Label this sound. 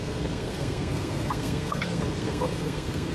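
chicken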